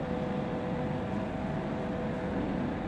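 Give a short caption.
Steady mechanical hum and hiss of the room's background noise, with two steady tones running through it.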